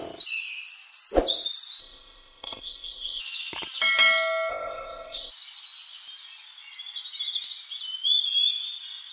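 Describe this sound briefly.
Birds chirping and trilling in high-pitched calls.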